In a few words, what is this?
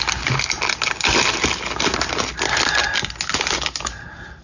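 card pack wrapper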